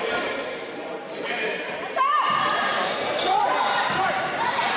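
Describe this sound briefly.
Basketball game play on a hardwood gym floor.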